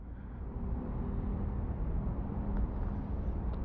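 Low, steady rumble of a running vehicle engine with a faint hum in it, building up over the first second and then holding steady.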